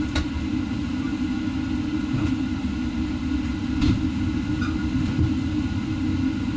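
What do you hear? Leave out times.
Noodles being stir-fried in a large steel wok: a steady low rumble, with scattered taps and scrapes of bamboo chopsticks and a wooden spatula against the pan. A sharper clack comes late on.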